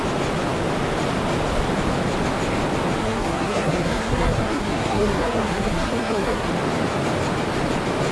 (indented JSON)
{
  "title": "Lithuania, Uzpaliai, turbine at hydro power plant - turbine at hydro power plant",
  "date": "2012-03-29 16:15:00",
  "description": "turbine and falling water at the hydro power plant dam",
  "latitude": "55.65",
  "longitude": "25.58",
  "altitude": "89",
  "timezone": "Europe/Vilnius"
}